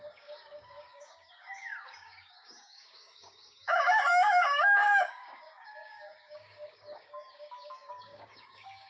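A rooster crows once, loudly, beginning about three and a half seconds in and lasting about a second and a half, over steady twittering of small birds. A short low sound comes just after the start.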